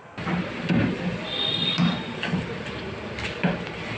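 Plastic snap clips of a moulded inverter battery cabinet clicking as the front panel is pressed into place. Three sharp clicks, with lighter taps and rubbing of plastic in between.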